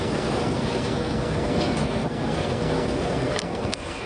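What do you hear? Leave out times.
Continuous heavy rumble of a ship's engines and hull working through a storm at sea, mixed with wind and sea noise.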